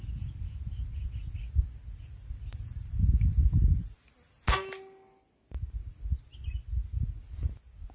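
A single air-rifle shot about halfway through: one sharp crack with a brief metallic ring, fired at a spotted dove. Before it there is low rumbling noise.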